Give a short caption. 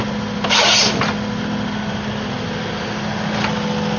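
Excavator-carried PONSSE H6 harvester head at work.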